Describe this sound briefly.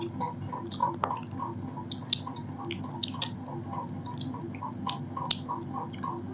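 Eating by hand from brass plates: short scattered clicks of fingers scraping rice off the metal and of chewing.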